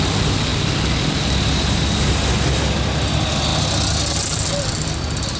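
Steady vehicle noise: a constant low rumble under an even hiss.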